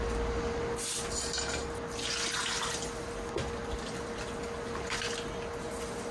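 Seasonings poured over beef short ribs in a pot: liquid seasoning splashing onto the meat, then sugar poured in about five seconds in, with a light clink and a sharp tap, over a faint steady hum.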